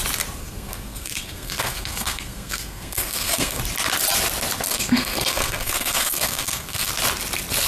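A paper mailing bag and small plastic zip bags rustling and crinkling in a stream of short crackles as a hand rummages inside the bag and pulls out the packets.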